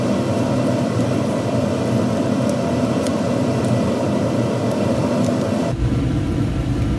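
Scissors cutting paper, a few faint snips about two and a half seconds in, over a steady low rumble; a sharper click near the end.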